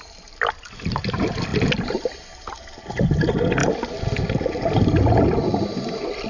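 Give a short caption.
Underwater sound of scuba divers breathing through their regulators.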